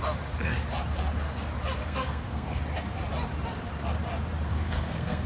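A flock of white domestic ducks giving many short, faint quacks and honks, overlapping and scattered throughout, over a steady low rumble.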